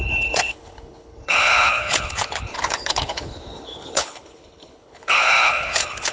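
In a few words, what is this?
toy dart blaster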